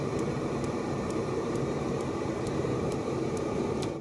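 Gas burner of a small automatic wok roaster burning with a steady rushing flame, with a faint high tick about twice a second from the ignition electrode sparking. The flame sound cuts off suddenly just after four seconds as the gas is shut off.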